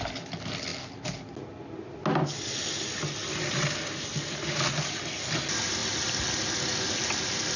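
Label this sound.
kitchen tap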